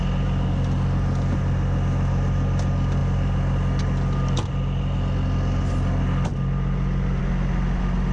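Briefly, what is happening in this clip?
Heavy tow truck's diesel engine running steadily at a constant speed.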